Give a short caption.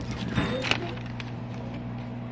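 Coupon-insert paper pages rustling and crinkling as they are handled and a page is turned.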